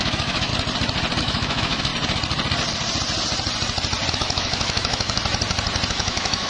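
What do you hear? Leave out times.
Engine-driven home-built circular saw bench ripping a teak log lengthwise: a steady engine drone under the large blade's cutting, with a higher whine that comes and goes as the blade bites into the wood.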